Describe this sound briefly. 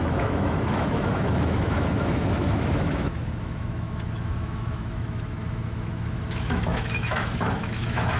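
Bulldozer's diesel engine running steadily while gravel crunches and clatters as it is pushed.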